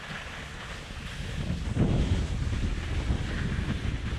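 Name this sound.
wind noise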